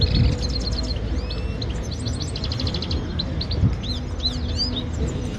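Grey-headed goldfinches singing: a fast, twittering run of high chirps, trills and short arching notes, over a low background rumble.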